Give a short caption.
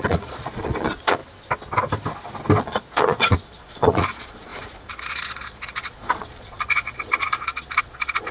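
Scattered clicks, clinks and knocks of small metal parts and tools as a rusty old geared hand crank drill is handled and taken apart.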